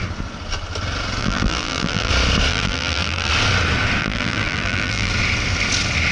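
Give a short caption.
Off-road motorcycle engine running at low speed on a rough gravel track, heard with rushing wind noise on an onboard camera.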